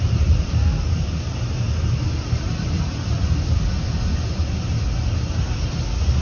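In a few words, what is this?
balloon burner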